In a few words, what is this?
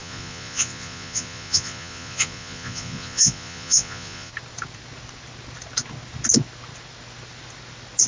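computer clicks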